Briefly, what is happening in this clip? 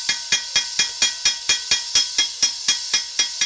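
Hammer striking metal that rings after each blow: about ten slow, heavy blows.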